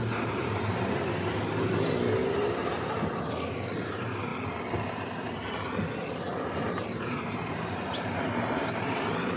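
Gas blowtorch flame hissing steadily as it is played along a plastic car headlight housing, with a low steady hum underneath.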